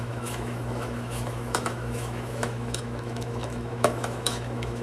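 A metal spoon stirring coconut cream in a stainless steel pan, scraping and clinking against the pan every so often, as the cream cooks down for latik. A steady low hum runs underneath.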